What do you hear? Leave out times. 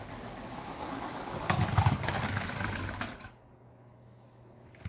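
Motorised Lego train running along plastic track, its hum rising as it nears.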